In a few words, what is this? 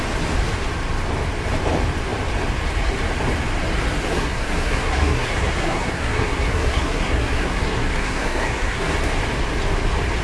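electric train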